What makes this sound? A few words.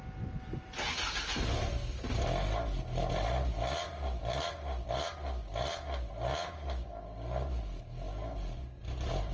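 car engine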